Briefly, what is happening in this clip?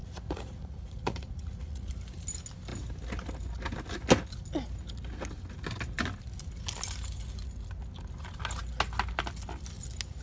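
Light, irregular clinks and rattles, jangly like keys, as packaged party goods are handled and pulled from a store shelf.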